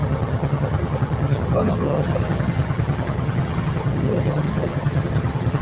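Small motorcycle engine idling close by, a steady rapid low putter. A voice says a few faint words about two seconds in and again near four and a half seconds.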